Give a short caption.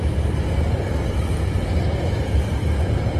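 Empty coal hopper wagons of a freight train rolling past at close range: a steady rumble of steel wheels on the rails with a few sharp clacks over rail joints.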